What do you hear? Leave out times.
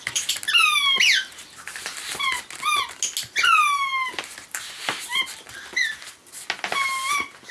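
A rubber smiley-face squeaky toy squeaks again and again as a dog's front paw presses on it. The squeaks are short and fall in pitch. They come in two long runs.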